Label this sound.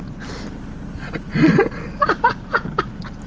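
laughter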